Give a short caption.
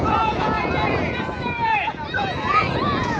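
Many people's voices shouting and calling over one another.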